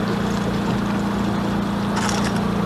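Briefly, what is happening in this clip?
Steady hum of a bow-mounted electric trolling motor.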